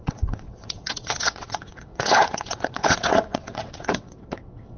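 Foil wrapper of a Topps Gold Label baseball card pack being torn open and crinkled by hand: a run of irregular crackles, loudest in the middle.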